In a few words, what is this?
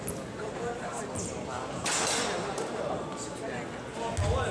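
basketball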